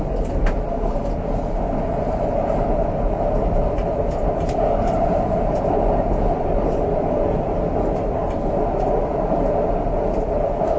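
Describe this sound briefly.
Tyne and Wear Metro train running between stations, heard inside the passenger car.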